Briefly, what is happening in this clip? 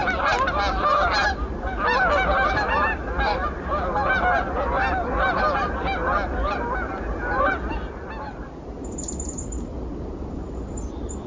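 A large flock of geese honking as it flies over.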